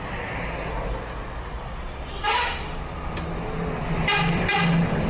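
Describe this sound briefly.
A motor vehicle approaching, its engine and road noise growing steadily louder, sounding its horn.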